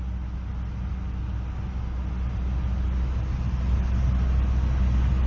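Cessna 172's piston engine and propeller droning steadily, heard inside the cabin, growing slightly louder near the end.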